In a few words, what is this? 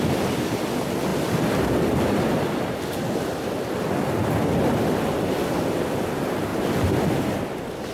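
ocean waves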